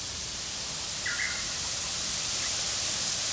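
Steady outdoor hiss of ambient noise, with one short high chirp about one and a half seconds in.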